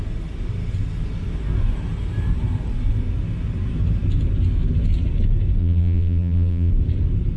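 Car interior driving noise: a steady low rumble of the engine and tyres on the road, heard from inside the cabin.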